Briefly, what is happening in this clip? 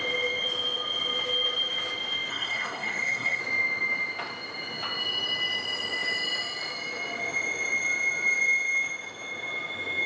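Container wagons of a freight train rolling past on a curve.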